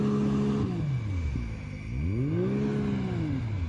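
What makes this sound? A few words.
car engine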